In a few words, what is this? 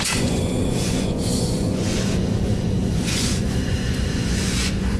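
ambient drone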